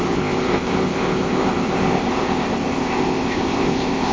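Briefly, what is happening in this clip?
Heavy diesel road-paving machinery running steadily, with a constant low hum.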